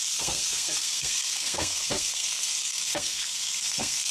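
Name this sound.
frying meat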